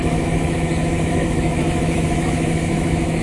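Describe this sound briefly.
A river boat's engine running steadily, a constant drone with an unchanging low hum.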